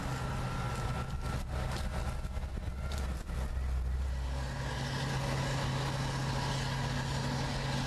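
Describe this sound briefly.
Diesel engines of a New Holland tractor pulling a silage wagon and of a Claas Jaguar 960 forage harvester chopping maize, running steadily under load.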